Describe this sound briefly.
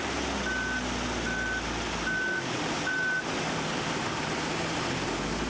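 Komatsu WA500-6 wheel loader's diesel engine revving up and down as it works.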